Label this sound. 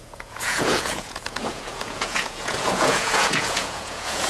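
footsteps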